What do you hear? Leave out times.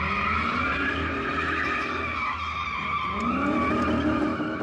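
BMW sedan drifting: its tyres squeal without a break while the engine revs climb and drop again and again as the throttle is worked.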